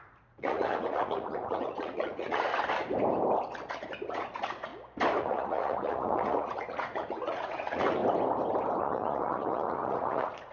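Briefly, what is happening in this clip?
Air from sequenced solenoid valves bubbling and gurgling up through a vat of thick, chocolate-coloured liquid, in loud swells.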